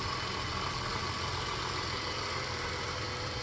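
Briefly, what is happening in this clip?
BMW M30 3.4-litre straight-six of a 1990 BMW 535i idling steadily with the bonnet open, still warming up after a cold start. It is a high-mileage original engine, around 260,000 miles.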